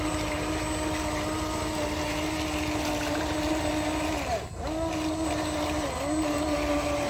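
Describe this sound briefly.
Electric motor and gearbox of a radio-controlled toy construction vehicle whining steadily at one pitch.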